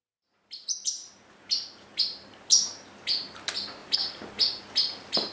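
A bird chirping over and over, short falling chirps at about two to three a second, starting about half a second in.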